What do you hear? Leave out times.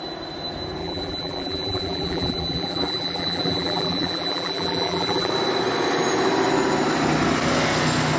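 Greater Anglia Class 755 Stadler bi-mode multiple unit running past the platform.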